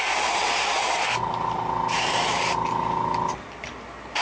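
Airbrush spraying paint in short hissing bursts, two in quick succession and a third starting near the end, as the last of the paint in its cup is sprayed out. A steady hum runs underneath between bursts.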